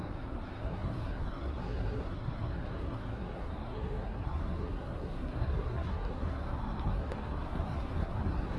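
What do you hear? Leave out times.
Steady low rumble of a city bus's engine and running gear, heard from inside the passenger cabin.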